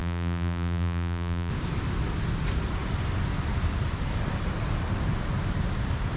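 Steady city road traffic from the wet street below, cars and motorbikes passing as an even wash of noise with a heavy low rumble. A single sharp click comes about two and a half seconds in.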